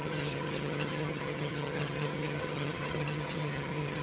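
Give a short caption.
Old engine lathe running under power, its four-jaw chuck spinning as a tool faces a casting. A steady gear-train hum with held tones, and frequent light ticks over it.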